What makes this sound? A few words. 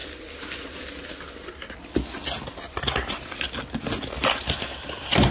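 plastic packaging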